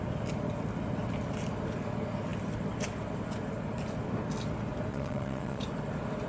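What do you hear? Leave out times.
Steady low rumble of a large container ship's machinery as the hull slides close past, with a faint steady hum and scattered short, thin high ticks.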